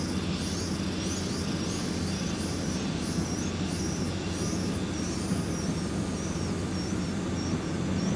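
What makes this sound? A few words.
nestling birds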